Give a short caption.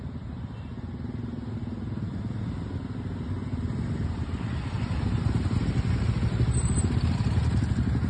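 Engines of a group of motorcycles riding together in a column, running loudly.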